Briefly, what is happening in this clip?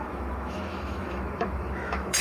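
Steel spoon clinking against a nonstick kadai of milk a few times.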